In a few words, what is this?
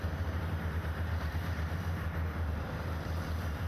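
diesel engine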